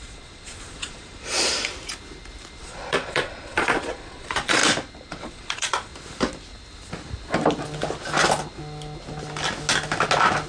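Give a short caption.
Small cosmetic items clicking and knocking against a vanity desk as they are picked up and set down.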